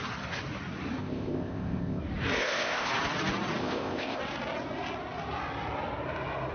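Blue Angels F/A-18 Hornet jet making a low, fast pass and pulling up into a climb. The jet noise swells sharply to its loudest about two and a half seconds in, then falls in pitch and trails off as the jet climbs away.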